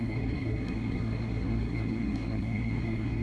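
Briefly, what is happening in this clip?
Boeing 767-300ER cabin noise during the climb after takeoff. The turbofan engines and airflow make a steady low rumble, with a steady high whine on top.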